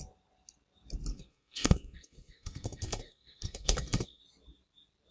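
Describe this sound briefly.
Computer keyboard typing, faint: short runs of keystrokes with pauses between them as a name and username are entered.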